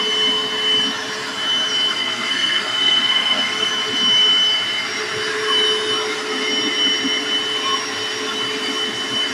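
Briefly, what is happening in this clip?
Bissell SpotClean portable carpet cleaner's suction motor running with a steady high-pitched whine, its level wavering as the hand tool is worked over the carpet.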